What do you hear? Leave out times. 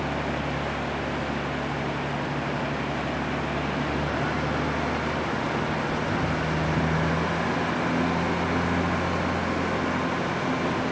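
A river in flood rushing past, a steady dense roar of water.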